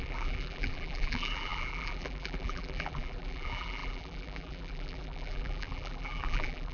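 Water lapping against the hull of a plastic sit-on-top kayak, with a low rumble and a few light knocks.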